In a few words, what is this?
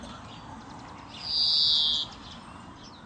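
bird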